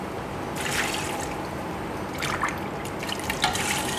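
Water poured from a bowl into a pressure cooker pot onto soaked chickpeas, splashing and trickling as the pot fills.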